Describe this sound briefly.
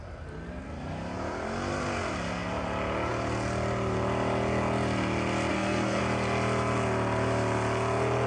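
Mud-drag racing vehicle's engine revving up in a rising pitch.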